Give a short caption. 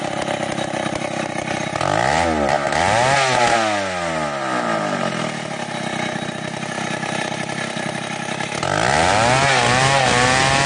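STIHL chainsaw ripping a merbau hardwood log lengthwise.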